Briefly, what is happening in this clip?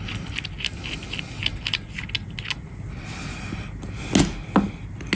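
Small clicks and taps of a brass Hellvape Fat Rabbit RTA deck and its metal parts being handled and fitted to a vape mod.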